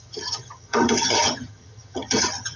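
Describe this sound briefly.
Scattered knocks and clinks of a stainless steel pot and utensils on a gas stove as sardines are placed by hand into the simmering coconut curry.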